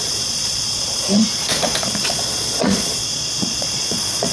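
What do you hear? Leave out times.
Steady chorus of crickets and other insects.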